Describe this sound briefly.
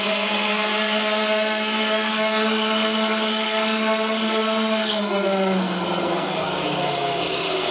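Arrma Limitless RC car's Castle 2028 800kV brushless motor and drivetrain spinning up on a roller dyno.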